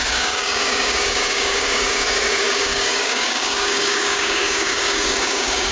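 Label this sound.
electric winch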